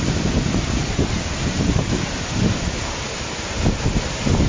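Waterfall pouring heavily into a rock plunge pool: a steady rushing noise, with irregular low gusts of wind buffeting the microphone.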